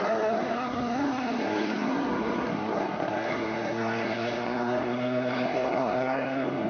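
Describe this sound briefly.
Racing powerboat engines accelerating hard from a beach start and running flat out.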